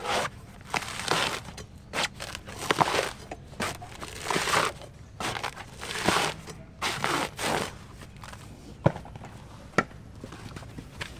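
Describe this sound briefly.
Coconut husk being prised and torn off on a metal dehusking spike.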